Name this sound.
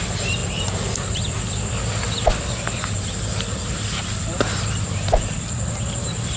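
field ambience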